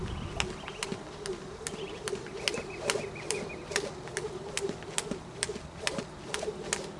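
A jump rope slapping the bare dirt ground in a steady rhythm, about two to three sharp strikes a second, as it is skipped continuously. Birds call in the background.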